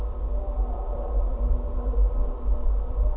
Vilnius, Lithuania, lifts tower
winter skiing tracks. geophone on lift's tower
Vilniaus apskritis, Lietuva, 17 October 2020